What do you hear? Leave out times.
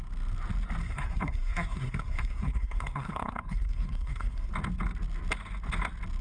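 Lobster boat's engine running steadily, with knocks and rattles from a wire lobster trap being handled on deck.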